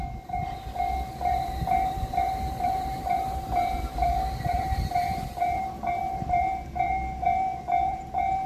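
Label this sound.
crossing bell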